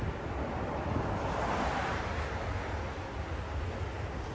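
Cars driving past on the highway, their tyre and engine noise swelling about one and a half seconds in as one goes by, over a steady low rumble of wind buffeting the microphone.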